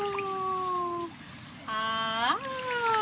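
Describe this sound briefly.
Wordless drawn-out voice sounds, cooing rather than speech. There is one long held note that drifts slightly down in pitch.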